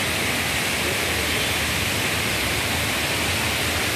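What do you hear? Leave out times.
Steady rush of fast-flowing water in a concrete channel, pouring out under a bridge and spilling over a small weir.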